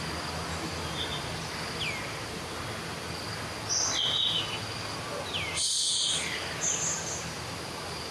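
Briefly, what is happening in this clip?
Outdoor insect and bird ambience: a steady high insect drone, broken by about four short, high buzzing calls and a couple of faint falling chirps.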